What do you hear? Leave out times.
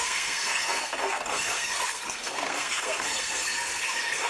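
Freight train of loaded hopper wagons rolling past close by.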